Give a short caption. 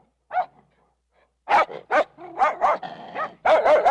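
Dog vocalizations.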